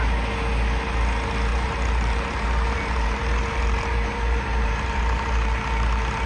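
Massey Ferguson 385 tractor's diesel engine running steadily under load while it drives a 78-blade rotavator tilling the soil, with a steady whine running through the low rumble.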